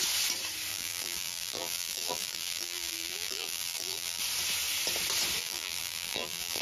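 Chicken pieces and onions sizzling in oil in a metal kadai while a metal spatula stirs them. The spatula scrapes and gives irregular sharp clacks against the pan over the steady sizzle.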